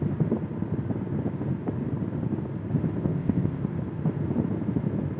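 Steady low rumble of road and engine noise inside a moving car's cabin, its tyres running on a wet road.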